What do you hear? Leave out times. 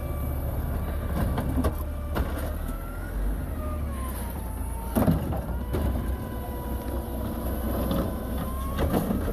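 Automated side-loader garbage truck working its lift arm: the diesel runs up under load as the hydraulic pump whines, its pitch rising and falling again and again, with repeated metallic clanks as trash barrels are gripped, tipped into the hopper and set back down.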